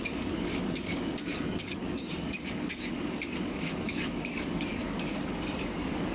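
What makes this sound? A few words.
spatula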